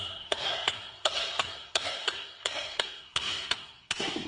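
A hammer striking the end of a Peugeot Speedfight 2 crankshaft again and again, about three blows a second, each with a short ring, driving the old shaft out of the second crankcase half.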